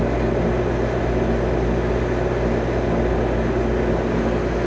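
Steady low hum with a faint hiss and no changes: room tone, with no brush strokes audible.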